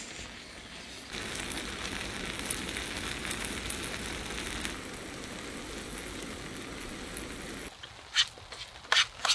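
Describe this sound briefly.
Spam and lentils sizzling in a skillet over a Jetboil gas stove.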